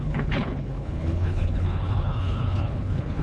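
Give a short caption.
Car and truck engines pulling away at low speed.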